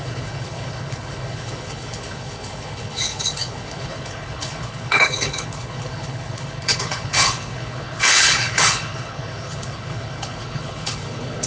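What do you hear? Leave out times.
Gas stove burner running under a wire grilling rack, a steady low rumble.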